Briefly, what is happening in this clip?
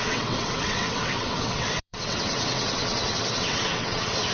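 A steady, high-pitched insect chorus in a summer forest.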